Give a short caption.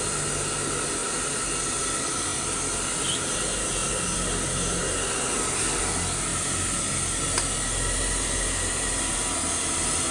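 Handheld hair dryer blowing steadily with an even, unbroken hiss of air, drying a dog's wet fur.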